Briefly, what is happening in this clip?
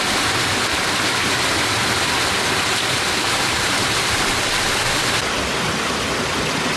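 Small waterfalls pouring off rock ledges and splashing onto rock and into a shallow pool: a steady rushing splash of falling water.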